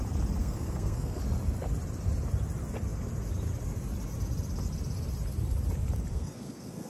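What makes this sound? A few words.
wind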